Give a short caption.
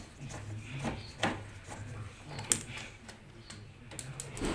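A few light clicks and taps.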